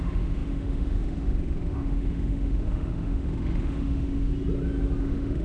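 Steady low rumble with a constant hum, the indoor ambience of a large exhibit hall, with faint snatches of distant sound above it.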